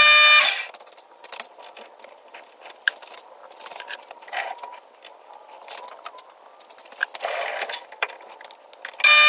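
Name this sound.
lathe drill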